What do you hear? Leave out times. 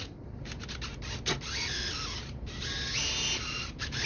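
Stop-start tool noise for the first two-thirds.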